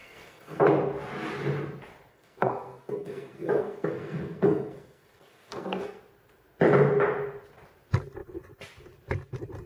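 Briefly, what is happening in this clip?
Wooden workshop pieces being handled and shifted: a string of knocks, thuds and rubbing of plywood and timber, about half a dozen separate bouts.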